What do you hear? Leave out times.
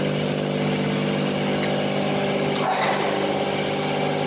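Electric motor of a portable glass drilling machine running with a steady hum.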